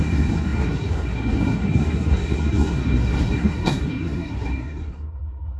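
Freight train of open-top gondola cars rolling past, with wheels clattering on the rails, a thin steady high tone and one sharp knock about three and a half seconds in. The sound cuts off suddenly near the end to a much quieter low rumble with a faint hum.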